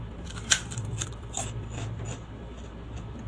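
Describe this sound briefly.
Close-miked eating by hand.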